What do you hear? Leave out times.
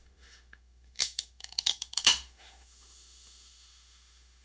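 Close-up mouth sounds of someone chewing creamy chicken and shrimp alfredo pasta, with wet smacks and clicks.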